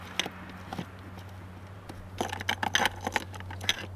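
A garden hose's brass fitting being hand-threaded onto a travel trailer's plastic city-water inlet: scattered light clicks and scrapes, with a quick run of them from about halfway through. A steady low hum runs underneath.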